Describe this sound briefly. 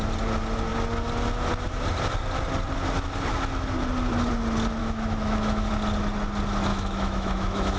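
Porsche 930 Turbo's air-cooled, turbocharged flat-six engine heard from inside the cabin while lapping a track. Its pitch rises slowly as the car accelerates and drops off several times as it slows, over a steady low rumble.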